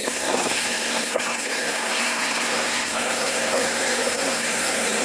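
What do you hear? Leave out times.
Turbosawmill swing-blade portable sawmill with its 13-horsepower engine running under load as the circular blade cuts along a log, with a hiss of sawing over the engine note. The engine's pitch sags briefly a few times as the blade takes more load.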